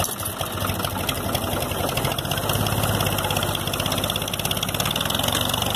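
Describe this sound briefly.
Fiat 450 / U445 tractor's diesel engine running under load while pulling a plough through grassy ground.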